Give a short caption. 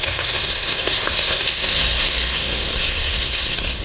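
Raw ribeye steak sizzling and crackling under a red-hot nickel ball as the ball sears and burns into the meat, a steady hiss with scattered sharp pops that swells briefly.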